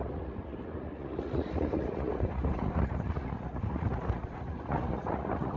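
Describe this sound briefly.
Passenger train coaches running around a sharp curve: a steady rumble of wheels on the rails with irregular knocks and clatter, and wind buffeting the microphone.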